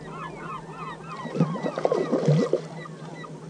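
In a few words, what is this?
fish splash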